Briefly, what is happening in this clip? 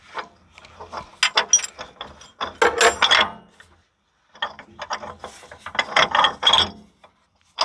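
Metal parts of a Massey Ferguson 5245 tractor's hydraulic pump clicking and clinking as the splined shaft and its gear are worked by hand. The clicks come in quick irregular clusters with short pauses between.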